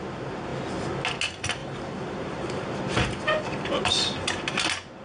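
Plastic cabinet hardware jig and its steel ruler clicking and clacking against a cabinet door as it is moved into place: a scattering of sharp clicks, with one duller knock about halfway through.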